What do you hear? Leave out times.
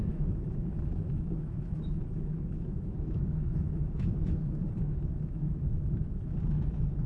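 Wind buffeting a handlebar-mounted action camera and bicycle tyres rolling on a concrete path.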